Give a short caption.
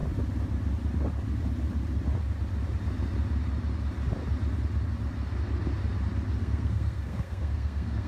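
Pilot boat's engine running steadily at speed, a loud, even low drone.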